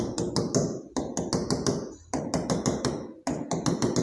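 A pen tapping quickly on an interactive display board as short dots are marked one after another: sharp taps several a second, in short runs with brief pauses between.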